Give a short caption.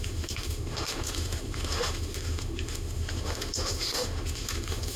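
Dyed baking soda blocks crushed and crumbled by hand: irregular crisp crunches and crackles as chunks break, with softer gritty crumbling of powder rubbed between the fingers in between.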